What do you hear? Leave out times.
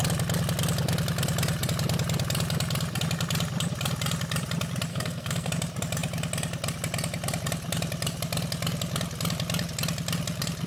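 Harley-Davidson Night Train's Twin Cam 88B V-twin idling steadily, with no revving.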